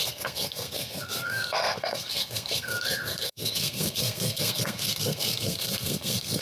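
Stone roller grinding cumin seeds on a flat stone slab (shil-nora): rhythmic rubbing and scraping strokes back and forth. A bird gives a short rising-and-falling whistle twice, about one and a half and three seconds in, and the sound drops out briefly just after halfway.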